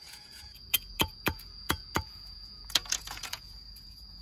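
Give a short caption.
Machete blade chopping and splitting bamboo: sharp cracks and knocks in quick clusters, with short pauses between them. A steady high insect drone runs underneath.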